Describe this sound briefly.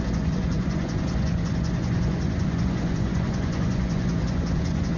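Bell UH-1 Huey helicopter in flight, heard from inside the cabin: its turbine engine and two-bladed main rotor make a loud, steady drone.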